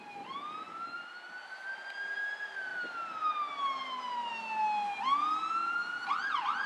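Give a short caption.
Ambulance siren on wail.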